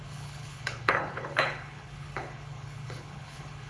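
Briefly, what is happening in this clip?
A ceramic saucer set down on a countertop.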